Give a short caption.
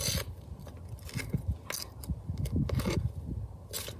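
A small hand tool scraping and digging into soil inside the hollows of concrete cinder blocks, with irregular short scrapes and clicks of metal against concrete and grit. A steady low hum runs underneath.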